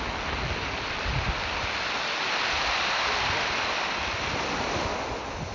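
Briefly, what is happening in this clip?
Sea waves breaking and washing over rocks and shingle.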